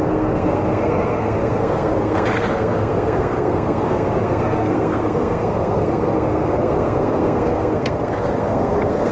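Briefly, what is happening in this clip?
Distant Boeing 757-200's twin Rolls-Royce RB211-535E4B turbofans heard as a steady low noise as the jet rolls out on the runway after landing.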